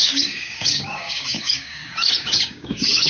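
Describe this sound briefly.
Many small caged birds chirping and twittering, rapid high calls overlapping almost without a break.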